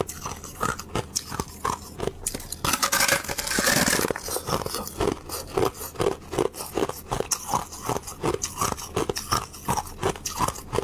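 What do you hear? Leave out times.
A thin sheet of clear ice being bitten and chewed: a rapid, continuous run of crisp crunches and crackles.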